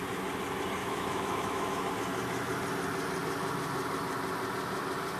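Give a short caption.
Volvo 960 engine idling steadily, heard at the exhaust close to the tailpipe and under the car.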